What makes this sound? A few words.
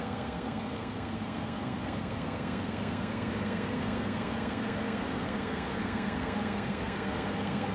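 combine harvester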